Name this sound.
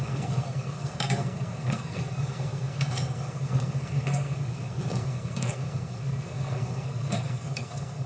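fork on pot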